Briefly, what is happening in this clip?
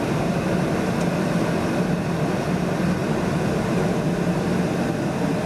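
Steady low drone of a Boeing 757 heard inside the cabin from a seat beside the engine: jet engine and rushing airflow during the descent to land.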